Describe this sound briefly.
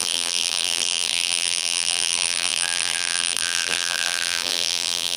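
Outdoor insect chorus of crickets or cicadas, trilling and buzzing steadily. A higher, thin trill drops out and comes back several times.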